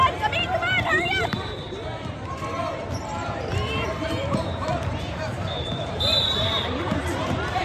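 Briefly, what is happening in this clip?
Basketball play on a hardwood gym court: a ball bouncing, short high squeaks of sneakers, and spectators talking and calling out.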